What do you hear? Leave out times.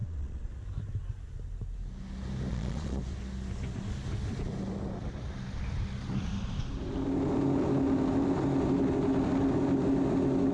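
Twin Suzuki 300 V6 four-stroke outboard motors running the boat under way: a steady engine drone over rushing water and wind on the microphone.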